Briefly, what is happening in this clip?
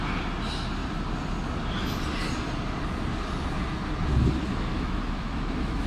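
Nuremberg U-Bahn DT1 train running through a tunnel, heard from inside the carriage.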